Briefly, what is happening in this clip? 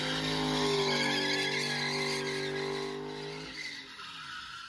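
Dodge Charger Scat Pack's V8 revving hard while spinning its rear tyres through a donut.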